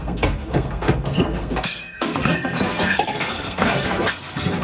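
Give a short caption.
Household objects and glassware rattling, clinking and clattering in a room shaken by an earthquake.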